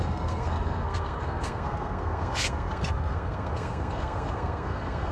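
A steel crowbar being worked point-first into wet soil: two short sharp clicks about three seconds apart, over a steady low rumble.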